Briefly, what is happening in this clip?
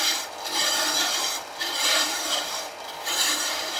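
A turning tool cutting a spinning wooden spindle on a wood lathe, scraping and shaving in bursts.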